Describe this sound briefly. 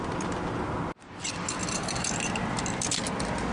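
Car keys jangling and clicking on their ring at the ignition of a 1973 Cadillac Fleetwood Brougham.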